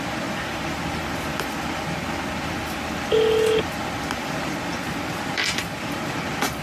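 A phone being dialed: a few sharp clicks of taps on the handset and one short keypad beep about halfway through, over a steady low hiss.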